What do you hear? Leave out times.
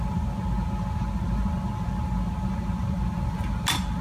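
Steady low mechanical hum, like a ventilation fan.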